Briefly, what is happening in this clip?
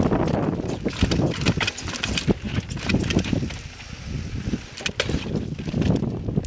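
Mountain bike ridden over rough slickrock: knobby tyres rumbling over rock while the bike rattles, with many sharp clicks and knocks.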